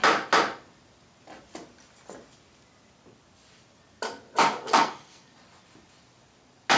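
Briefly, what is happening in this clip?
Hammer rapping on hard live-oak boards held in clamps.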